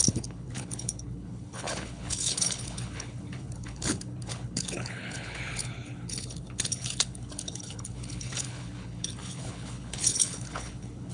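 Small metal objects jingling and clinking in a few short spells, over a steady low hum.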